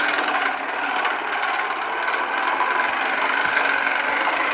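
Toy push lawn mower pushed over carpet, making a continuous, even mechanical noise.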